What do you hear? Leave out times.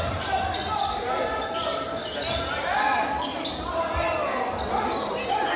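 Basketball gym game noise: many spectators' voices and a ball dribbling on the hardwood court.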